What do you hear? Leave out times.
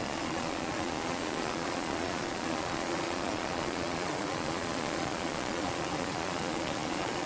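Glass bottle frosting production line running: a steady, loud rushing machine noise with no breaks.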